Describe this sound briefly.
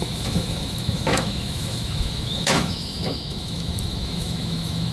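Steady high-pitched insect drone with a low hum beneath it, broken by a few sharp clicks and knocks.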